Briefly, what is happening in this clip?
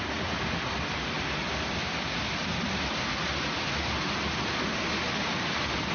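OO gauge model train running on the layout's track, a steady rolling noise of wheels on rail with the motor's hum.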